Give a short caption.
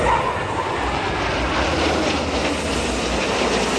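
Jet engines of display aircraft flying in formation overhead.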